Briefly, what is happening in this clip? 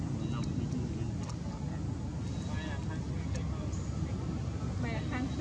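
A steady low background rumble, like distant traffic.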